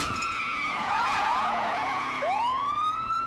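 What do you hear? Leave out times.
Ford Crown Victoria sheriff's patrol car launching in a burnout, its tyres screeching as the wheels spin, with the engine revving underneath.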